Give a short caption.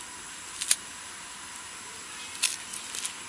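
Small knife cutting through a handful of fresh coriander stems held against the thumb.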